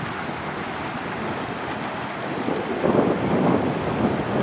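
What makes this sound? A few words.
flowing water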